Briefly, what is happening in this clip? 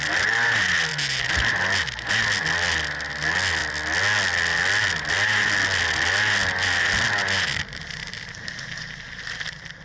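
Jetski engine running hard, its pitch rising and falling over the rush of water and spray.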